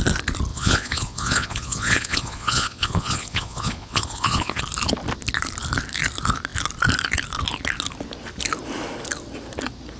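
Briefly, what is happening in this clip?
Close-miked chewing of a soft, chewy Hadir dried date, full of sticky, wet mouth clicks. It comes in two bouts.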